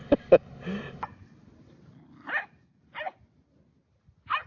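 Two sharp knocks in the first second, then a dog gives three short, high barks, unevenly spaced.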